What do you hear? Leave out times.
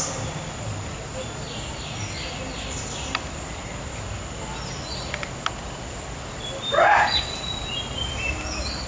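Outdoor ambience with a steady high insect buzz and scattered short bird chirps.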